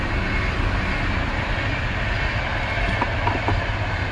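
Steady rushing background noise with a low rumble, and a few faint small clicks about three seconds in as the wire brush's retaining screw is turned loose.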